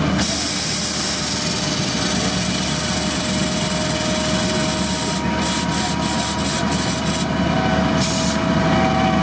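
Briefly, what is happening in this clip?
Steam-driven circular sawmill running, belt-driven by a Case steam traction engine, with a steady high whine throughout.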